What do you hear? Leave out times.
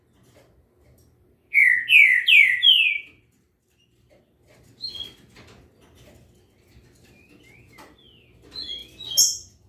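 Caged songbirds singing. There are three loud phrases of quick repeated notes.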